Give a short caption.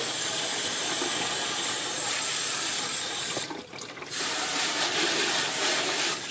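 Garden hose spray nozzle spraying water onto a crab in an aluminium steamer pot, the spray splashing on the shell and the metal.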